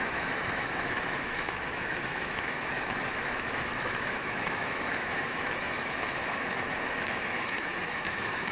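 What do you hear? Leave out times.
Steady rushing whir of a small model vehicle running along a miniature layout, heard from a camera riding on it.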